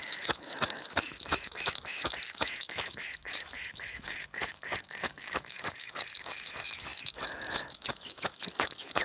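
Hair cracking: a dense, irregular run of small crackles and snaps as strands of hair are twisted and tugged at the roots.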